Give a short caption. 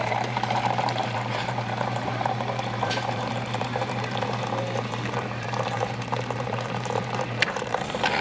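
Self-serve coffee dispenser pouring coffee into a cup: a steady running of liquid over a machine hum.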